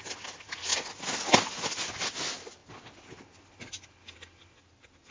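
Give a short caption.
Cellophane shrink-wrap being peeled and torn off CD album boxes by hand: irregular crinkling and crackling with sharp clicks and scratches, coming in bursts with short pauses between.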